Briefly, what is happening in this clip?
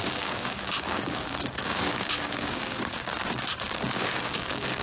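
Shiny plastic poly mailer crinkling and tearing as it is ripped open by hand. The handling grows louder over time.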